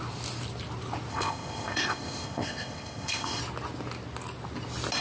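Close-up chewing and mouth sounds of a person eating, with a metal fork clinking sharply against a glass plate several times.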